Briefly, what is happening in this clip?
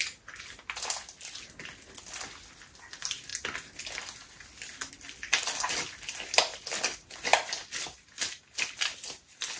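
Slime being squished and mixed by hand.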